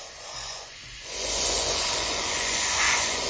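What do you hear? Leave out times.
Gravity-feed airbrush spraying paint.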